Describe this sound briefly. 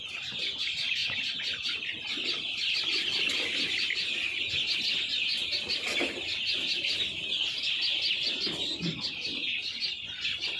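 A large flock of young chickens peeping and cheeping all at once, a dense, continuous chorus of high chirps.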